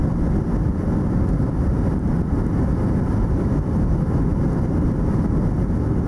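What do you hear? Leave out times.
Steady low cabin roar of a Boeing 757-200 on final approach with flaps extended: engine noise and airflow over the fuselage, heard from inside the cabin at a window seat behind the wing.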